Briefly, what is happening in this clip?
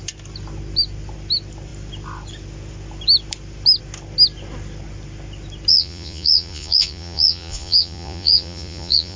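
Newly hatching chick peeping from its egg while bits of shell are picked off by hand.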